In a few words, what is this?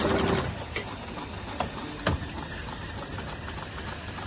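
sewing machine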